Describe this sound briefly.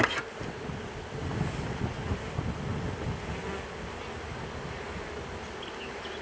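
Honey bees buzzing over an open hive, a steady hum throughout.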